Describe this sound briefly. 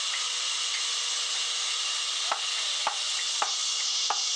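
Sawmill band saw running through a wooden slab, a loud steady hiss of the blade in the wood.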